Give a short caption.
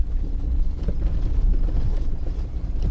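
Car driving, a continuous low rumble of engine and tyres.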